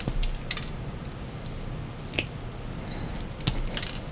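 Wire strippers working on 16-gauge hook-up wire, stripping the insulation off the ends: several faint, irregular clicks and snips of the tool's jaws.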